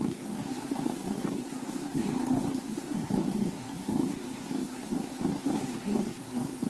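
Calico cat purring faintly in uneven pulses.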